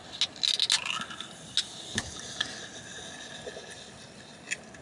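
Fingernail clicking against the tab of an aluminium soda can, then the tab cracking the can open, followed by a faint carbonation fizz that fades away, with a few more light clicks as the can is handled.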